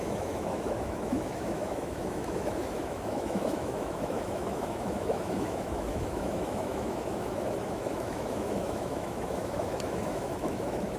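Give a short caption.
Water running steadily in a narrow irrigation ditch, rushing over small drops along the channel.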